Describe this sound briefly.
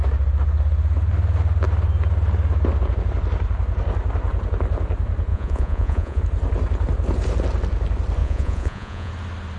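Low, steady vehicle engine rumble with some wind noise.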